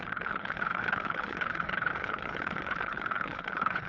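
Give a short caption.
Gazelle Paris C7 electric bicycle riding steadily on tarmac: a continuous hum of tyres and drive with a constant mid-pitched whine.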